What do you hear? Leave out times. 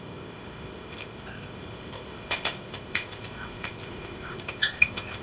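Light clinks and taps of a ceramic tea cup and a spatula against a glass mixing bowl as powdered sugar is emptied out of the cup.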